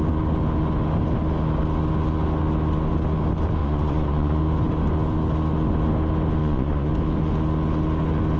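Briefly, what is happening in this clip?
125 cc motorcycle engine running at a steady cruising speed, one even drone whose pitch does not change.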